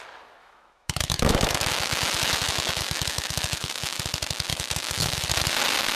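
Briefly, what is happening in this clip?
Firework cake firing.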